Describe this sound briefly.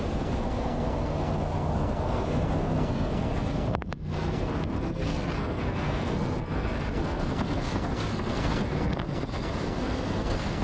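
Wind rushing over the microphone on a jet boat under way, with the boat's engine running steadily and water noise underneath.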